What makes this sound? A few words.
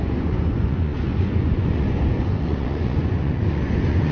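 vehicle traffic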